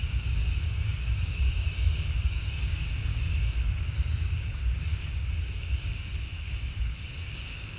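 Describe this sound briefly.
Wind buffeting the camera microphone in flight under a tandem paramotor wing.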